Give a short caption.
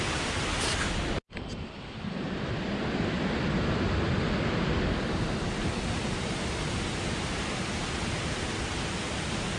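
Steady rushing of a tall waterfall, an even wash of falling water with no other distinct sounds.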